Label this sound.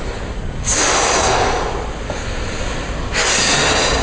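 breathing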